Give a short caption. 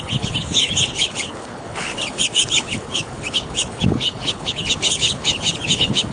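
Songbirds singing.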